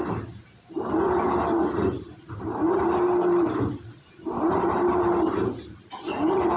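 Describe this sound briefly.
Samsung washing machine mid-wash.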